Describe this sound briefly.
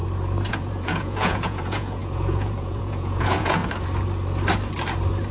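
JCB backhoe loader's diesel engine running steadily while the backhoe bucket digs into a tree's root ball. Irregular sharp knocks and cracks come over it as the bucket breaks through roots, earth and stones.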